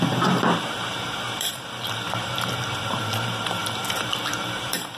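Metal spoon stirring shrimp aguachile in a lava-stone molcajete: quiet wet squishing of the shrimp, vegetables and clamato, with a few sharp clicks where the spoon strikes the stone.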